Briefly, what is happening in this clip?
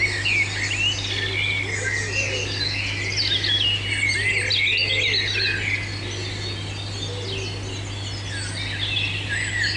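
Many small birds chirping and singing at once: a dense, unbroken chorus of short high chirps and trills, over a steady low hum.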